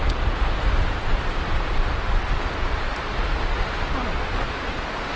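Snowstorm wind blowing in gusts, with a heavy low rumble of wind buffeting the microphone.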